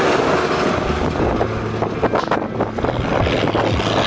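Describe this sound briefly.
Fordson Major tractor engine running as it drives by close on the road, under heavy wind buffeting on the microphone.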